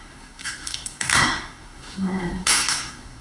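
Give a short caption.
Raw eggs cracked and their shells broken open over a mixing bowl: several short, sharp cracks and crunches.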